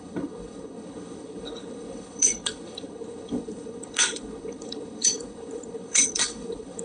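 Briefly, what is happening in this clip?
A metal utensil clinking against a glass mixing bowl while oil-dressed chopped herbs and aromatics are stirred.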